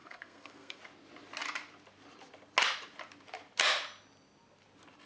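Feed tray cover of an A&K M249 airsoft light machine gun being closed by hand over dummy rounds: small clicks and rattles, then two sharp clacks about a second apart as the cover is pushed down and latches.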